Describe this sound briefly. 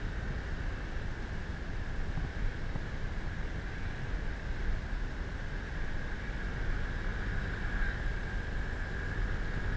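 A vehicle running steadily on the move, with wind rumbling on the microphone and a steady whine.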